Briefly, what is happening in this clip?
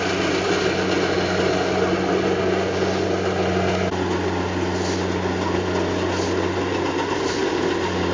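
Kubota combine harvester running steadily: a constant engine hum under an even, noisy rush from the working machine, with occasional faint ticks.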